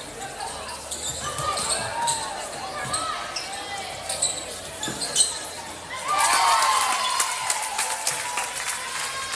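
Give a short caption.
A basketball bouncing on a hardwood gym floor, with sharp knocks and shoe squeaks, under the voices of players and spectators.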